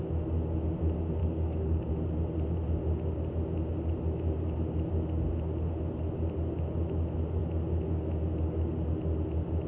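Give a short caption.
A steady low mechanical hum with a constant drone, unchanging throughout.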